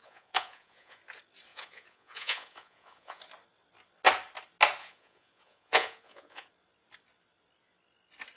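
Plastic laptop bottom cover being pressed onto the base, giving a series of sharp clicks as its clips snap into place, with soft handling rustle between. The two loudest clicks come about half a second apart, a little before midway.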